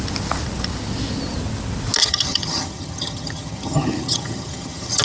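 Hands unhooking a small carp in a mesh landing net: quiet handling with a single sharp tap about two seconds in and a quick run of clicks and taps near the end.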